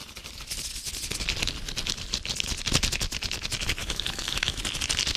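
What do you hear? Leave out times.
Rubber gloves rubbing and crinkling close to a binaural microphone, making a dense crackling rustle.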